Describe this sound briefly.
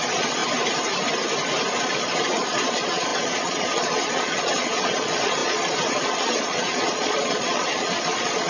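Heavy rain falling steadily on a zinc sheet roof: a dense, unbroken patter with no let-up.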